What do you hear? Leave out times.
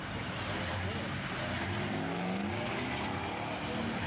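Pickup truck engines revving in a mud pit, the pitch rising and falling, with a rushing noise of tyres churning through mud.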